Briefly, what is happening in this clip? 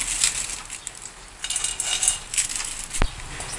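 Dry, crisp poha chivda and sev rustling and crackling on newspaper as sev is added to the mix, in two short stretches.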